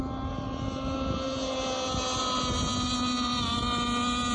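Bonzi Sports 47 Skater gas RC catamaran's two-stroke engine running flat out at a steady high pitch as the boat speeds across the water. It grows louder as it nears and dips slightly in pitch about three and a half seconds in, with wind on the microphone underneath.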